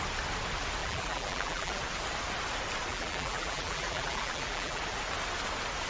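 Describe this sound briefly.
Steady soothing noise of the kind played to settle a colicky baby: an even, unbroken hiss with a low rumble underneath.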